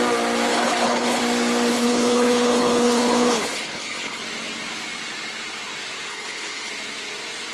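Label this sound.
lawn mower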